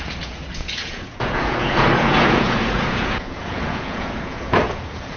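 Water poured from a plastic basin over wet doormats in a plastic laundry basket: a heavy pour for the first second, then a quieter trickle and drip as it drains through. A single knock near the end.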